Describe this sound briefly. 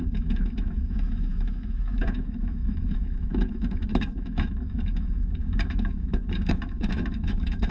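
Cargo tricycle rolling along a tarmac street, heard through a camera fixed to its metal frame: a steady low road rumble from the tyres, with frequent clicks and knocks as the frame rattles over the bumps.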